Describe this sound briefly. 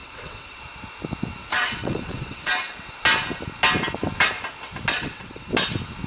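Hammer blows on a red-hot steel sword blade lying on a round steel block anvil, forging the blade.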